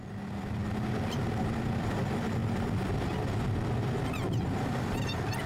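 Car driving along a road, heard from inside the cabin: a steady low engine and tyre rumble that rises over the first second, then holds even.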